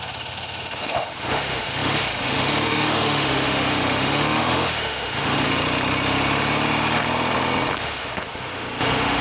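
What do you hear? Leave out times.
BSA A65 650 cc parallel-twin engine, freshly rebuilt and being run in, pulling away.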